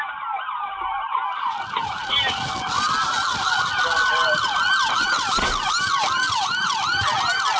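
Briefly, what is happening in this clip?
Police vehicle sirens. They begin as a slow rising-and-falling wail.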